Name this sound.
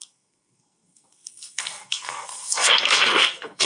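vinyl carrier sheet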